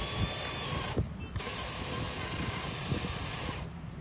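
Traxxas TRX-4 Defender's brushed 550 21-turn motor and drivetrain whining steadily under throttle as the crawler works through mud, dropping out briefly about a second in and cutting off near the end.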